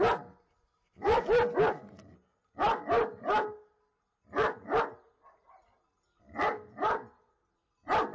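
German Shepherd barking in six quick bursts of two to four barks each, with short pauses between the bursts.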